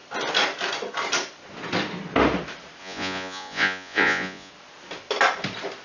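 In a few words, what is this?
water tap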